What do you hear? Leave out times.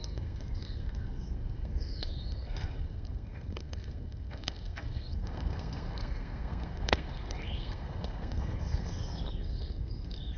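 Birds chirping in the background now and then, with about eight sharp, scattered clicks and small taps of miniature cookware over a low steady rumble.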